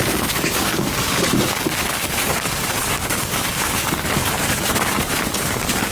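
Soft, irregular rustling and small clicks of cotton fabric being handled as hands turn a lined zipped bag right side out.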